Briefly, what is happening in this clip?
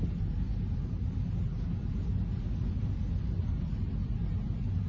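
Steady low rumble of wind buffeting the microphone on the deck of a ship under way.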